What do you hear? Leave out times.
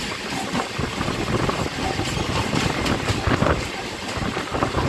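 Railway noise of an express train's coaches rushing past close alongside a moving suburban train: a steady rush of wind and wheels with a rattle of clicks over rail joints and a wavering whine.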